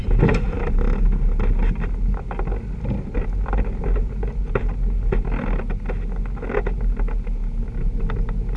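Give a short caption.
Jeep engine running at low crawling speed, close up, with many short knocks and rattles as the Jeep works over a rough, rooted trail.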